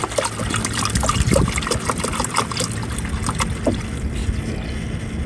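Water trickling, with scattered light clicks over a low, steady rumble.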